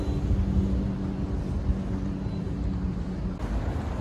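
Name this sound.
traffic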